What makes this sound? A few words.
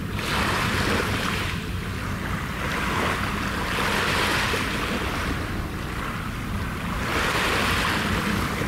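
waves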